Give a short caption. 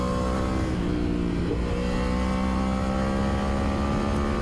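Yamaha R1 inline-four sportbike engine running at steady riding revs, heard from the rider's seat over wind rush. Its pitch climbs slowly.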